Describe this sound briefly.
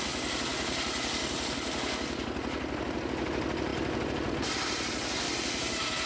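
Homemade engine-driven table circular saw ripping trembesi (rain tree) planks. The engine runs steadily throughout while the blade's cutting hiss comes and goes over several passes with short pauses between them.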